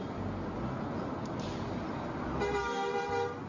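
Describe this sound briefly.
Steady road traffic noise as coaches drive past.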